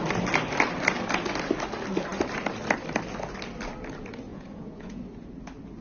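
Audience applauding, many hands clapping at once, dying away over the last couple of seconds.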